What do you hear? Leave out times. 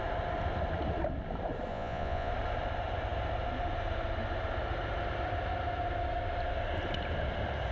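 Steady mechanical hum heard underwater.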